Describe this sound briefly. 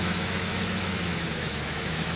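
Diesel engine of a Fendt farm tractor running steadily under load as it pulls a weight sled on a chain in a tractor pull, its pitch holding nearly constant.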